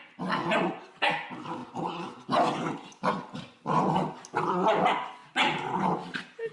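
Eleven-week-old puppy play-growling and giving short barks in quick repeated bursts, about ten in all, as it wrestles with a chew toy; a held, steadier whine-like sound comes near the end.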